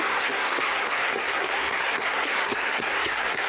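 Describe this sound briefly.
Audience applauding: many people clapping in a dense, steady patter that breaks out suddenly and holds at full strength.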